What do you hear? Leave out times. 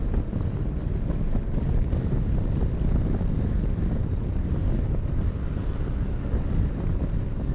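Loud, steady wind rushing over the microphone of a Yamaha NMAX 155 scooter held at full throttle, with the engine's steady drone underneath. The scooter has topped out at its maximum speed, held back by a strong wind.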